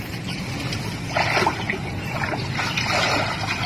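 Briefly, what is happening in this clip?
Water splashing and sloshing in short bursts, a few times, over a faint steady background.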